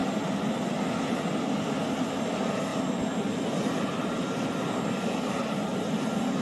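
Aircraft engine noise running steadily on the apron, an even rushing sound with a faint high whine that holds constant.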